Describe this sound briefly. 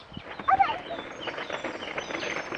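Woodland birds singing: a dense run of short, high chirps and trills.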